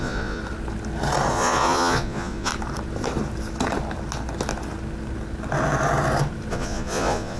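Cardboard shipping box and its packing tape being handled and worked at with a small metal tool: scattered light taps and clicks, with two short crinkling, scraping passes, about one and a half seconds in and about five and a half seconds in.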